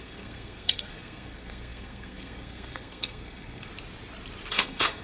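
Close-up wet mouth sounds of eating a sauce-coated shrimp: a few sharp lip smacks and clicks, with a quick double smack near the end the loudest.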